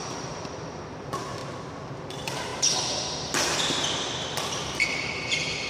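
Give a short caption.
Badminton racquets striking a shuttlecock in a doubles rally.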